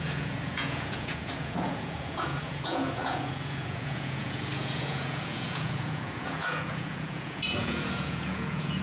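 Steel channel and box-section pieces knocking and clanking now and then as they are handled and set down, several single metallic knocks, some ringing briefly, over a steady low hum.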